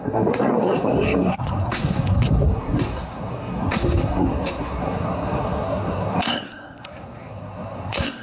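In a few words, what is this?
air rifle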